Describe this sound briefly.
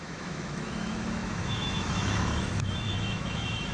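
Vehicle horns in stalled traffic.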